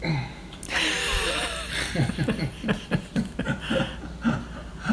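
A short hissy rattle as a sesame seed container is twisted by hand, followed by a person chuckling in short repeated bursts.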